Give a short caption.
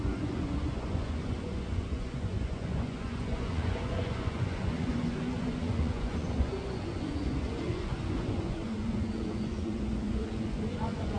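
Steady low rumble of surf and wind on the microphone, with faint short pitched notes coming and going above it.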